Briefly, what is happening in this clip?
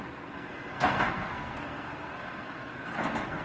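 Autocar ACX garbage truck with a DaDee Scorpion automated arm running and manoeuvring, its body and arm giving off many sharp clanks and rattles.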